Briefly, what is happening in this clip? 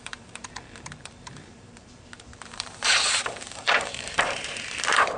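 Key clicks and handling of a MacBook Pro as it is switched on: a few faint clicks.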